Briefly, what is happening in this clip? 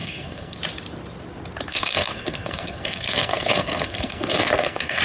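Plastic wrapper of a 2020 Panini Prizm baseball card pack crinkling and tearing as it is ripped open by hand.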